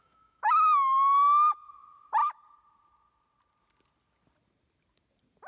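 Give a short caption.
Common loon calling.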